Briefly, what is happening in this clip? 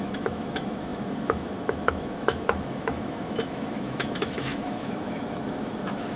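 Small plastic spoons clicking and scraping against glass bowls as food colouring is stirred into a soft cream-cheese filling: irregular light taps.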